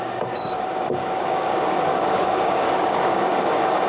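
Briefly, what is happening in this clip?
A pot of water at a rolling boil on a portable induction cooktop, with the cooktop's cooling fan whirring and a steady hum.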